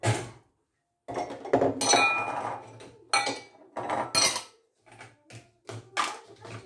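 Dishes knocking and clinking as bowls and plastic cups are lifted out of a dishwasher rack and set down on the kitchen counter: an uneven run of sharp knocks, busiest about two seconds in.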